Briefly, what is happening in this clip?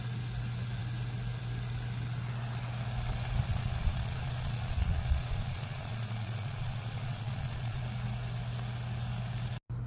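A steady, high-pitched chirring of crickets over a low hum.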